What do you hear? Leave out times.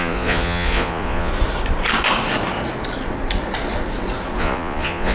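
Eating sounds from two people eating snail and pork curry with their hands: scattered clicks and scrapes of fingers and snail shells on stainless steel plates, mixed with chewing and sucking noises.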